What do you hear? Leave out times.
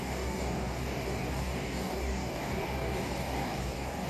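Singapore MRT train running between stations, heard from inside the car: a steady rumble of wheels and motors.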